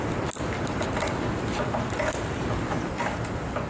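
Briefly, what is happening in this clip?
Wood chisel chipping and scraping old veneer and finish off a plywood panel: scattered sharp clicks and short scrapes, with flakes dropping onto a wooden bench.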